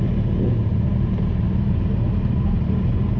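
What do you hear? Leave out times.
Car engine running at low, steady revs.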